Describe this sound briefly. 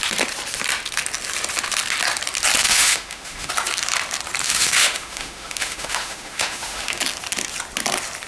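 A dog chewing and tearing at shiny foil gift wrap, with irregular crinkling and ripping.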